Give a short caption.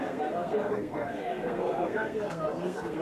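Indistinct chatter: many people talking at once, their voices overlapping with no single speaker standing out.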